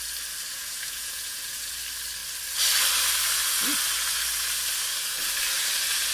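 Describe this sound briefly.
Oxtail pieces sizzling as they sear in hot fat in a frying pan, browning before pressure cooking.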